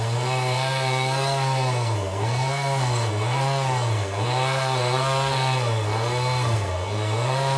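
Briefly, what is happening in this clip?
Chainsaw running steadily while trees are being cut.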